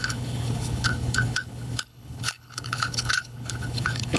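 Small metallic clicks and clinks of a screwdriver turning and working the little screws and clips on a projector lamp's metal surround, loosening them to free the bulb. A steady low hum runs underneath and drops out briefly about halfway through.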